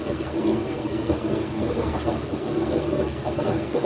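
A low, steady background rumble with a few faint, soft ticks as a steel spoon adds milk to a steel bowl of cut brinjal pieces in water.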